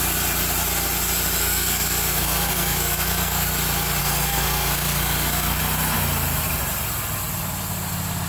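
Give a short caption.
Wood-Mizer LT15GO sawmill's Kohler engine idling.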